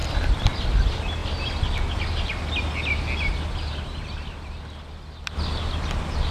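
Steady low outdoor rumble of wind on the microphone, with a small bird chirping a quick run of high notes in the background for a couple of seconds near the middle.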